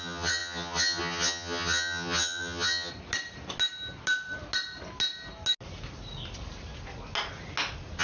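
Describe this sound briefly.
Wooden mallet blows on a knife held upright in a steel post, driving its handle fittings onto the tang.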